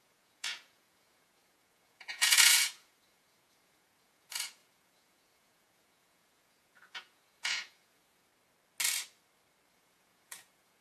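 Small metal lighter parts set down one at a time on a wooden tabletop: about seven separate short metallic clinks, the loudest a longer rattle about two seconds in.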